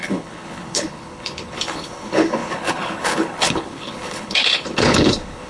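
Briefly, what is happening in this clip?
Clicks, taps and knocks of small plastic and metal RC truck drive-train parts (spur gear, drive cups) being handled and worked with needle-nose pliers on a tabletop.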